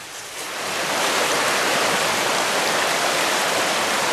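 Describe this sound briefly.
Rushing water of a small, fast rocky creek running over rapids and around boulders.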